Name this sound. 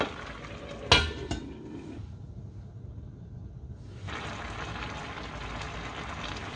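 simmering food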